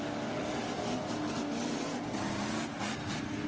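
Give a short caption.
V8 dirt-track race car engines running and revving as several cars lap the oval, their pitch rising and falling.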